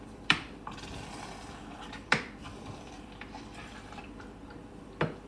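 Three sharp knocks of a spoon against a cooking pot, about two seconds apart, as the risotto is stirred.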